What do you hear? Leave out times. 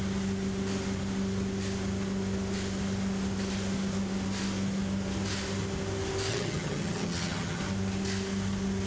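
Brine injector for meat running.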